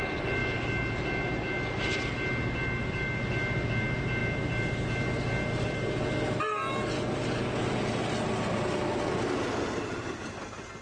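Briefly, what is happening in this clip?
EMD long-hood diesel locomotives hauling freight trains past at speed: diesel engine running with wheels rumbling over the rails.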